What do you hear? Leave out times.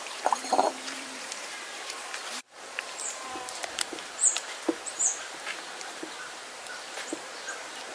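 Milk pouring into a metal pot, and a silicone whisk stirring and knocking against the pot as a thick dark mixture is poured in and whisked, with many short clicks and scrapes.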